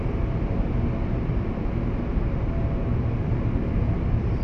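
GTX-A Series A000 electric multiple unit running slowly into the platform behind the platform screen doors and slowing toward a stop: a steady low rumble of wheels and running gear.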